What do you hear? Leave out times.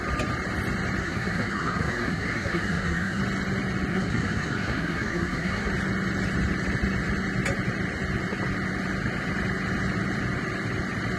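A vehicle engine idling steadily.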